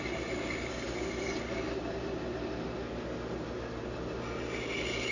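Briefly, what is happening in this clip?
Large bandsaw running.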